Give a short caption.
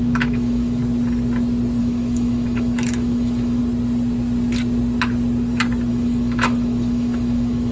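Scattered light clicks and taps of a hand tool and a metal plug as the rear differential's fill plug is put back in, over a steady low hum.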